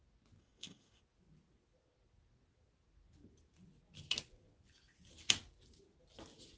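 Hand-work on a craft table: a few sharp clicks and snips, the loudest two about a second apart midway, with light scratchy rustling of a transfer sheet in the second half.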